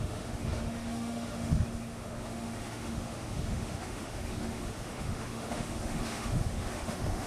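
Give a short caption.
Jet ski engine running at a steady pitch as it drives water up the hose to a Flyboard, with the rush of the water jets and wind buffeting the microphone.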